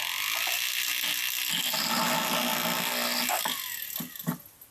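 Jeweller's rotary drill handpiece with a 1.6 mm bit drilling a hole through a brass plate. It spins up with a rising whine, drills for about three seconds, then winds down with a falling whine near the end.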